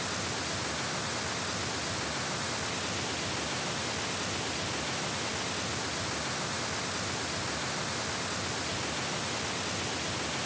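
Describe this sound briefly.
Pink noise test signal, high-pass filtered at 80 Hz, playing as a steady, even hiss.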